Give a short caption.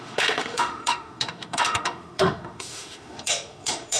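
Torque wrench being worked on a nut to reach 75 foot-pounds. It gives sharp metallic ratchet clicks in irregular clusters, with short clinks of steel between them.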